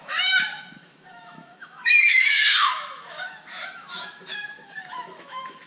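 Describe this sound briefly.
Basenji puppies whining and squealing: many short, high-pitched cries that bend in pitch.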